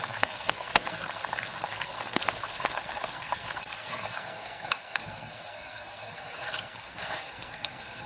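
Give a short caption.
Spiral-cut potato slices deep-frying in hot fat in a cast-iron pot over coals: a steady loud sizzle with sharp pops now and then.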